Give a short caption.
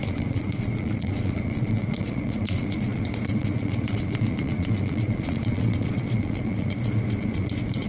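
Scissors snipping a plastic drinking straw lengthwise into thin strips.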